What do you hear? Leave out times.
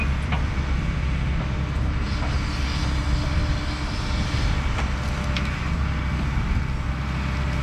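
Kobelco SK210 excavator's diesel engine running steadily under working load, with a few metallic clanks.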